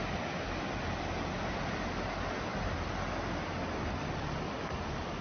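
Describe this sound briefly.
Fast-flowing mountain river rushing alongside: a loud, steady wash of water noise.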